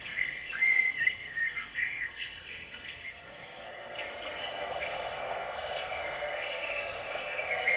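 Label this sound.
birds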